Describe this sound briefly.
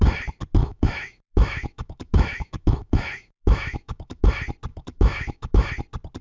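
Vocal beatbox loop of low kick thumps and breathy, hissing snare hits in a steady rhythm.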